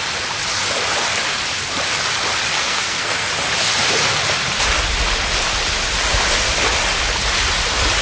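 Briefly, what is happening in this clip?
Wind blowing across the microphone over the wash and slap of choppy harbour water.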